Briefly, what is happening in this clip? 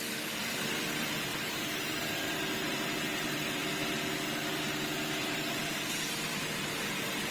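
Automatic car wash: high-pressure water jets spraying a car with a steady hiss over the steady hum of the wash machinery.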